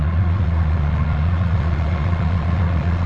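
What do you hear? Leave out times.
CSX GE diesel freight locomotives approaching with a steady low engine drone that grows slowly louder.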